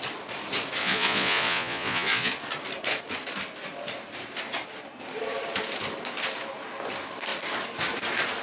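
Young puppy squirming on spread newspaper, the paper crinkling and rustling in many small crackles, with a short soft whine about five seconds in.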